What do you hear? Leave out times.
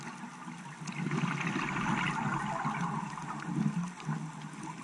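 Scuba diver breathing through a regulator. Each breath is a short hiss on the inhale.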